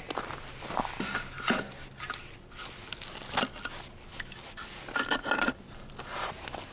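Pieces of split firewood set down and handled by hand around a small kindling flame, giving scattered light wooden clacks and crackles, with a sharper cluster of knocks about four and a half seconds in.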